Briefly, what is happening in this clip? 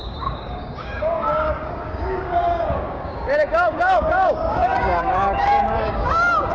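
A basketball bouncing on a hardwood gym floor, with sneakers squeaking on the court.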